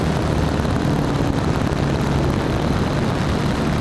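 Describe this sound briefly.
Single-cylinder nitro glow engine of a large radio-controlled model airplane running with its propeller turning, heard up close from an onboard camera mounted next to the engine.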